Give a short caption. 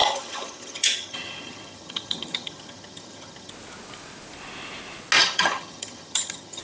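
Fly-tying tools and materials being handled close up: a few sharp clicks and snips.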